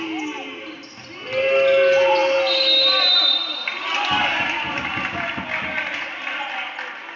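Basketball game sound on a hardwood court: the ball bouncing, short sneaker squeaks and players' voices. About one and a half to two and a half seconds in comes the loudest part, a referee's whistle blown to stop play for a foul.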